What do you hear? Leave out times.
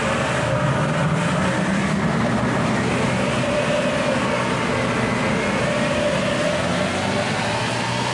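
BMW 335i's N54 twin-turbo 3.0-litre inline-six running under load on a chassis dyno during a power run.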